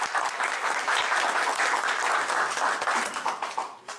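Audience applauding, loud and dense, dying away near the end.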